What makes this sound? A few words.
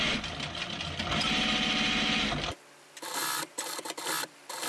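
sewing machine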